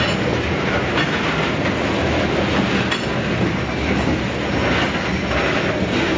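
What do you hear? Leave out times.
Freight train's covered hopper cars rolling past, steel wheels clicking over the rail joints with a steady rumble.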